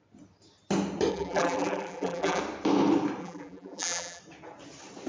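A cardboard shipping box being handled and opened by hand: an uneven run of scrapes, rustles and knocks starting after about a second, from tape and flaps being pulled and the box knocking on the marble floor.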